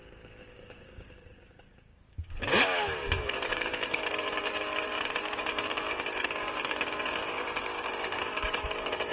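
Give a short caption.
Kawasaki KX dirt bike engine at hard throttle on a hillclimb, its pitch rising and falling with throttle and gear changes.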